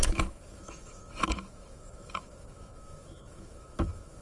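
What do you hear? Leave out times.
Birds pecking and moving about on a wooden platform feeder heaped with seed, giving irregular knocks, taps and scrapes.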